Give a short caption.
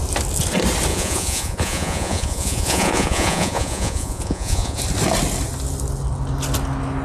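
Plastic soil scoop digging into gritty bonsai soil mix.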